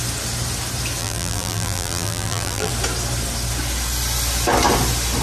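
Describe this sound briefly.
Pieces of salt cod sizzling gently in oil in an aluminium frying pan over a gas burner, with a steady low hum underneath.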